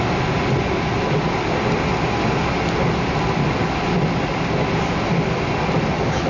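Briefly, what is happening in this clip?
Steady rumble and hiss of an electric passenger train running at speed, heard from inside the carriage.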